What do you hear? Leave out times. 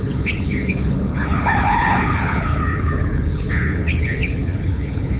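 Outdoor birds chirping in short, scattered calls.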